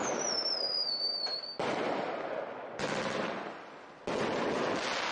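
Red Lantern Luftalarm 500-gram firework cake firing four shots a second or so apart. The first carries a shrill whistle that falls slowly in pitch for nearly two seconds. Each shot is a sharp bang followed by hissing and crackle.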